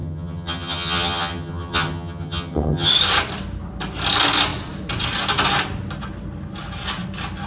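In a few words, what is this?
curtain track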